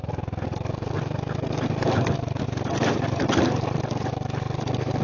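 Motorcycle engine running steadily at low speed, with scattered knocks and rattles as the bike rides over a rough gravel and dirt track.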